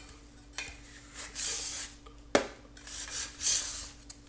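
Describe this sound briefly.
Metal ice cream spatulas scraping and chopping across a metal cold plate in irregular strokes with sharp taps. The frozen layer crumbles into flakes and chips instead of rolling.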